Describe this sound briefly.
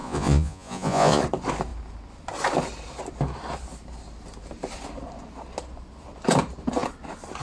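Unboxing a cardboard box by hand: scattered knocks and thumps as the box is handled and its flaps opened, with rustling and crinkling of plastic packaging.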